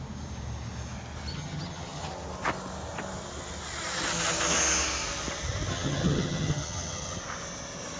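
Small electric motor and propeller of a 400 mm foam RC plane (Eachine Mini P-51D Mustang) buzzing in flight, a thin steady whine that grows louder as it passes overhead about four and a half seconds in and then fades. A brief low rumble comes about five and a half seconds in.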